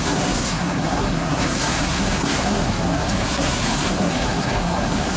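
Wind buffeting the microphone over water sloshing around a wooden fishing boat. A few brief splashes come as a dripping mesh bag of catch is hauled out of the sea onto the deck.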